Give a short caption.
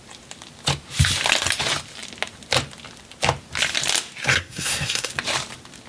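Yellow clay slime being squished and kneaded by hand, giving crackly, crinkling squelches.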